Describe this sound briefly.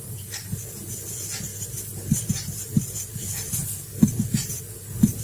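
Whiteboard marker writing on a whiteboard.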